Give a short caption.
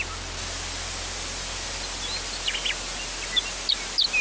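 A small songbird twittering: two bursts of rapid, high-pitched chirps.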